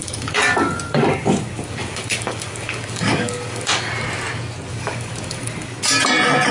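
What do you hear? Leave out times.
Clinks, knocks and scrapes of metal cookware and fire irons at an open wood fire, as coals are raked and an iron skillet is set over the embers.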